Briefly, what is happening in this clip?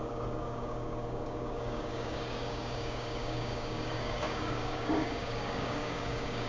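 Nuova Simonelli Appia Life one-group espresso machine running through a shot extraction at full brew pressure, its pump giving a steady hum.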